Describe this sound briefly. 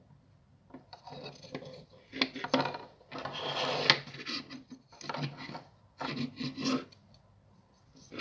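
A screwdriver and small metal spade terminals clicking and scraping against a plastic brush-holder plate as the terminals are worked on and off their tabs. The sound comes as scattered short clicks.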